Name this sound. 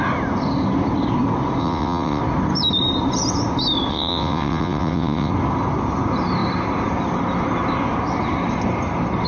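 songbird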